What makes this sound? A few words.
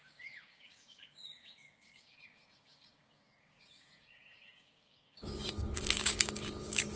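birds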